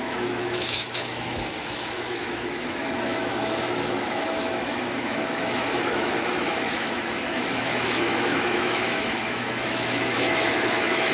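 Upright vacuum cleaner running over carpet, a steady motor drone with a hum and a faint whine that comes and goes as it is pushed back and forth. A short crackle, the loudest moment, comes about a second in.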